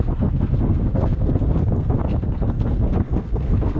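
Wind rushing over the microphone, with the steady rumble of a jog cart's wheels and a harness horse's hooves on a dirt track, heard from the cart seat.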